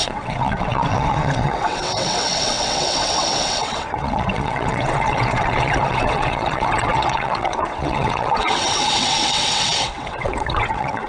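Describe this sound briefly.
Scuba diver breathing underwater through a regulator.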